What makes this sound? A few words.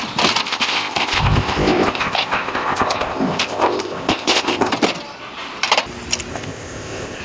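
broom and bottles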